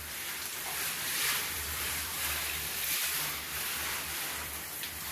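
Shower head spraying a steady stream of water down onto potted areca palm fronds and the tiled floor: an even hiss of falling water that swells and eases slightly.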